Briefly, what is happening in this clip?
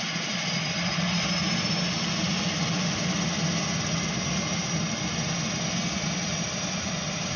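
Cessna 208B Grand Caravan EX's Pratt & Whitney PT6A turboprop starting up.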